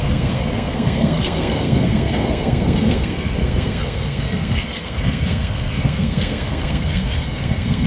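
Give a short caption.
A Class 66 diesel freight locomotive passes.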